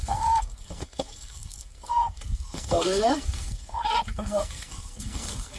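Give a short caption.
Domestic chickens.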